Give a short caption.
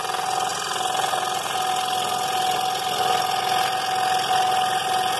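Scroll saw running with its blade cutting into thin wood, clearing a small hole in the waste so the workpiece can be turned for a sharp corner. A steady mechanical buzz.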